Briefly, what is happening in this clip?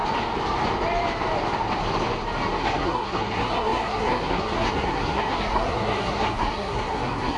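Mine-train roller coaster cars running along the track: a steady rumble and clatter of wheels on rail.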